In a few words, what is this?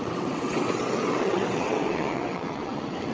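bus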